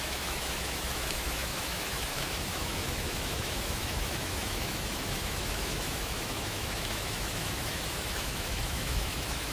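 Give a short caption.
Steady heavy rain, an even hiss of pouring water.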